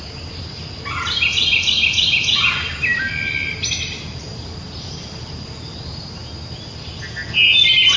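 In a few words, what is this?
bird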